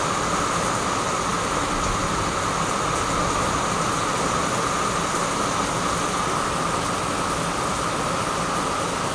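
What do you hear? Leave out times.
Heavy rain falling steadily: an even, unbroken hiss with no change in strength.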